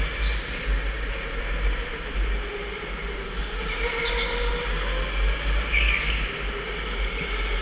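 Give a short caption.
Electric go-kart motor whining under way, its pitch rising and falling again and again as the kart accelerates down the straights and slows into corners, over a heavy low rumble.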